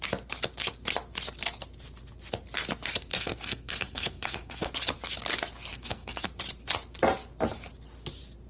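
A tarot deck being shuffled by hand: a rapid run of light card snaps and flicks that thins out near the end.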